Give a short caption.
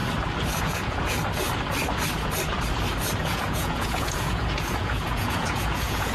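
Soft 9B graphite pencil scratching on paper in short, quick, irregular strokes as wood-grain marks are drawn.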